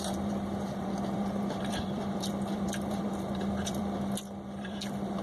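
Chewing a bite of crispy fried chicken strip, with scattered sharp mouth clicks, over a steady low hum inside the car.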